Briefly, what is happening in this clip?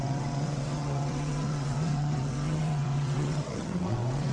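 Petrol hedge trimmer's small engine running at high throttle as it cuts a hedge.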